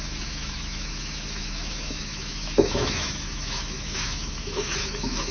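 Carrot sabji sizzling faintly in a metal pan as a steady hiss. About two and a half seconds in, a wooden spoon knocks against the pan and stirs the carrots in a few soft scraping strokes.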